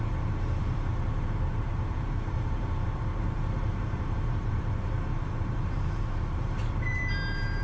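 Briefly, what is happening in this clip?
Kishu Railway KR301 diesel railcar running slowly along the track with a steady low engine rumble, drawing to a stop.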